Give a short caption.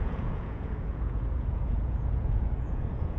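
Steady, fairly loud low rumbling rush of outdoor background noise, with no distinct knocks or splashes.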